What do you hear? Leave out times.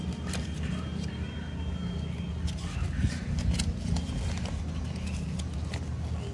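Paper cards and glossy leaflets rustling and clicking as they are handled and fanned out, over a steady low hum.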